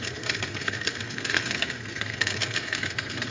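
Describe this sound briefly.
A single short plop.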